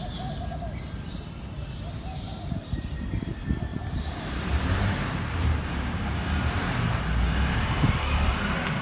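A vehicle passing on a wet street: tyre hiss swells from about three and a half seconds in and stays up over a low rumble. Before it, a bird gives short calls about once a second.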